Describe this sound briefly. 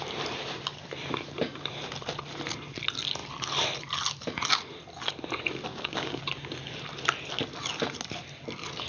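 Close-miked eating sounds: biting into and chewing breaded fried chicken fingers, with many small crunches.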